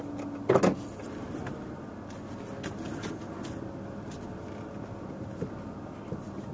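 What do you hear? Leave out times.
Steady background rumble and hiss, broken by scattered sharp clicks and a few louder knocks, about four over the span: handling noise as the camera is turned.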